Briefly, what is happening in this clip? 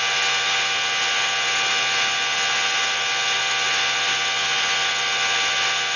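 Gravity-feed air spray gun hissing steadily while spraying clear coat onto a wheel, with a steady multi-tone mechanical whine underneath.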